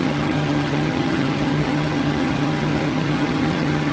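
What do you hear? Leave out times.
Desktop PC fans running flat out: the Corsair H100i's two 120 mm radiator fans and the Nvidia RTX 2060 Super Founders Edition's two fans. It is a steady rush of air with a constant low hum underneath.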